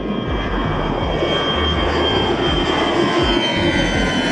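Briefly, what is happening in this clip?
Airbus A320's twin CFM56-5B turbofan engines at takeoff thrust as the airliner passes low overhead.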